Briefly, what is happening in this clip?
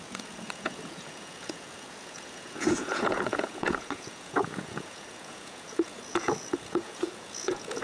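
Underwater ambience recorded through a camera's waterproof housing: a steady hiss.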